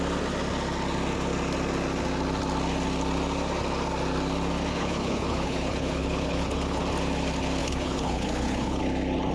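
Wing mower's small petrol engine running steadily while cutting grass on a paddy levee, its pitch dipping briefly about eight seconds in.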